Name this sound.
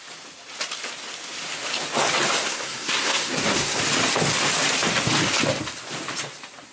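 paper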